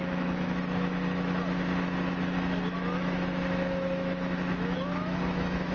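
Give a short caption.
Drilling rig machinery running steadily during casing running: a loud, even engine-like drone with a constant low hum.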